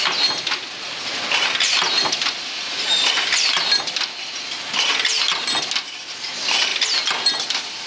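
Paint brush ferrule making machine running: rapid metallic clattering and clinking as the steel strip is stamped and formed, swelling and easing every second or two.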